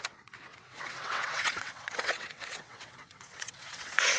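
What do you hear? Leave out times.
A dog sniffing and nosing at an opossum in dry leaves and palm fronds: irregular bursts of rustling and snuffling.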